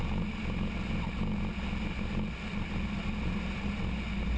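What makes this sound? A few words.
airplane engine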